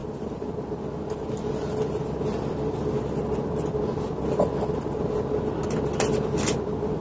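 A few sharp clicks and taps of clear acrylic hamster-cage parts being handled and fitted together, the last two close together, over a steady background hum.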